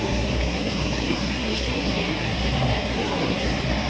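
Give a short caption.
Steady noise on the open deck of a moving passenger ferry: the ship's low engine drone mixed with wind and water rushing past.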